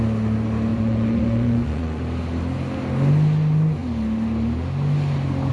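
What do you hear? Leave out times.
Jet ski engine running under way, heard from aboard.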